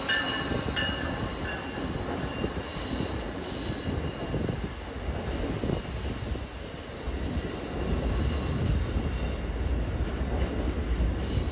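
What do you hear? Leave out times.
Amtrak passenger train led by an ACS-64 electric locomotive rolling slowly past.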